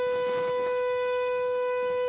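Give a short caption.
American Signal T-121 electromechanical tornado siren sounding a steady alert tone, one loud unbroken pitch with many overtones, as in a monthly test of the warning system.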